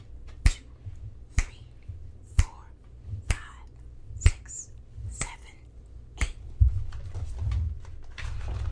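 Finger snaps, eight in a row about a second apart, keeping time as the monkeys in the picture are counted.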